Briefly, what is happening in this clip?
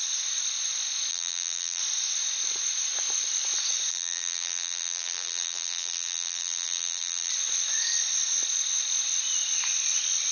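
Steady insect chorus, a continuous high-pitched shrill with an unbroken thin whine beneath it.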